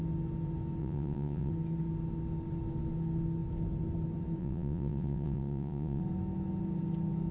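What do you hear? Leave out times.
Steady cabin noise inside an Airbus A320 airliner on the ground: a rushing hiss with several steady humming tones from the aircraft's systems.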